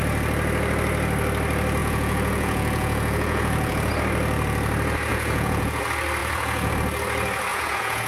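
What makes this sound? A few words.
tractor engine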